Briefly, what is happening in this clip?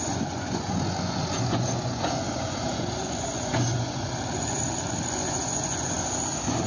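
Diesel engines of a Sonalika DI 745 tractor and a backhoe loader running hard under heavy load together, their pitch rising and falling as the tractor strains to pull a loaded trailer out of soft earth with the backhoe pushing from behind.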